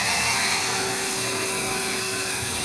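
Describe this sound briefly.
Electric air blower running at full speed, a steady motor whine over a loud rush of air, as it blows water out of a swimming pool's main drain line to winterize it.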